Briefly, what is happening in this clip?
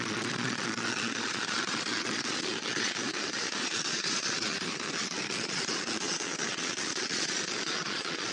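Steady outdoor background noise.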